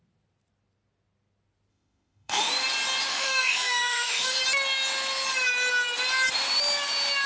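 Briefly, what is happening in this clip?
Handheld trim router with a roundover bit running at a high, steady whine.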